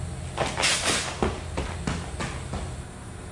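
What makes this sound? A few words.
footsteps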